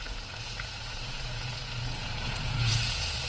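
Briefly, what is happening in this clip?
Kuttu (buckwheat-flour) batter pakoras sizzling in hot oil as they start to deep-fry.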